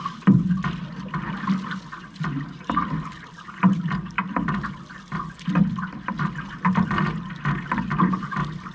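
Outrigger canoe paddles dipping and pulling through the water, with water rushing and sloshing along the hull in repeated splashes about once a second.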